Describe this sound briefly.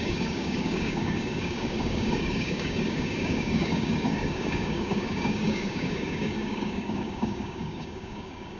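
Passenger train running along the track, heard from on board.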